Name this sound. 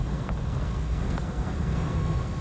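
background rumble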